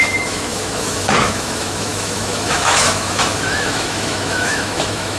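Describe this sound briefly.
Workshop clatter of metal tools and a truck tyre casing being handled: a handful of sharp clanks and knocks, the first with a brief metallic ring, spread over a steady background hum.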